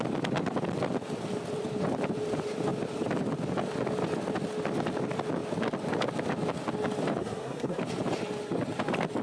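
Vehicle travelling along a highway: wind buffeting the microphone over engine and road noise, with frequent small rattles and a steady hum underneath.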